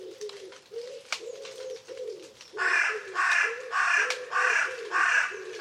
Soundscapes > Nature
Carrion Crow with Wood Pigeon in Rain
Carrion crow calling, accompanied by a wood pigeon at the start. This was recorded during the first significant rainfall in the area for some time. The time is about 06:15 in the morning. Recorded with a Zoom F3 and Earsight standard microphones. The mics were taped to the underside of two branches of a tree in a suburban garden.